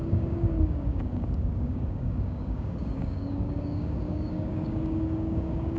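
Steady low rumble of a vehicle running, with a humming tone that drops in pitch a little over half a second in and then rises back and holds.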